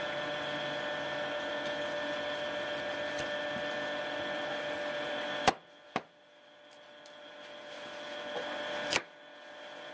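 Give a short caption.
A knife chopping peeled tuber on a plastic cutting board: a handful of sharp knocks.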